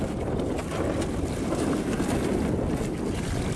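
Wind buffeting the microphone outdoors: a loud, steady, wavering low rumble.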